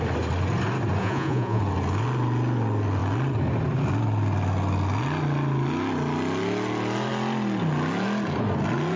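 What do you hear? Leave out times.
Formula Offroad buggy's engine at high revs under full throttle, its pitch holding and dipping.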